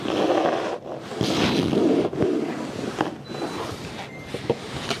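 Rustling and scraping in two longer stretches, the first in the opening second and the second starting about one and a half seconds in, with scattered sharp clicks.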